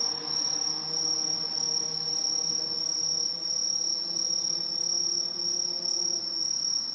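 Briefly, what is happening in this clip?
A large chorus of Aomatsumushi tree crickets (Truljalia hibinonis) singing: a continuous, high-pitched shrill trill from many insects, steady and unbroken.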